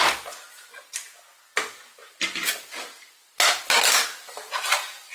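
Hard plastic clicks and knocks as the small cleaning tool, a brush with a blade comb, is unclipped from its holder under the lid of a Roborock robot vacuum. The loudest cluster of clicks comes about three and a half seconds in.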